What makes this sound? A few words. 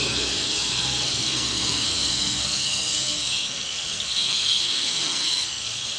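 angle grinder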